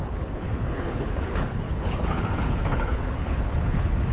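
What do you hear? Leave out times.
Road and traffic noise heard from a moving vehicle: a loud, steady low rumble throughout.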